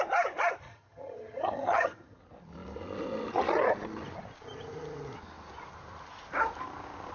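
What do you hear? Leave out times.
Dogs barking and yipping.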